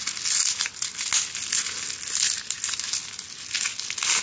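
Bubble wrap crinkling and tearing in irregular bursts as it is pulled off a wrapped bundle by hand, with one sharp click just over a second in.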